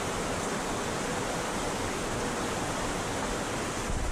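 Steady rush of creek water flowing over rocks, with a brief low rumble on the microphone near the end.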